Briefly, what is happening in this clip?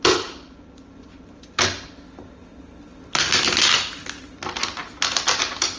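A deck of tarot cards being shuffled and cut by hand.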